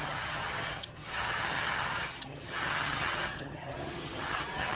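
Airbrush hissing as it sprays paint, in about four bursts of a second or so each with brief breaks between, over a low steady hum.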